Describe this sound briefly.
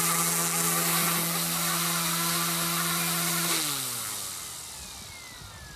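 OMP M2 V2 electric RC helicopter's motor and rotor whining steadily after touchdown.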